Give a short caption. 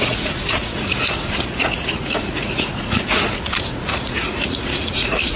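Close-up mouth sounds of a person chewing roti canai with fried egg.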